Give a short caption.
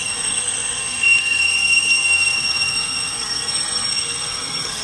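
Twin Turbomeca Marboré turbojets of a Morane-Saulnier MS.760 Paris running at taxi power, heard from the cockpit: a steady high-pitched whine over a rushing jet noise.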